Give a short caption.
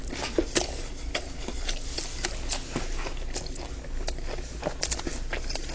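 Close-miked chewing and crunching of a bite of Pizza Hut pan pizza with a boneless chicken bite on it: many small crisp crunches and wet mouth sounds.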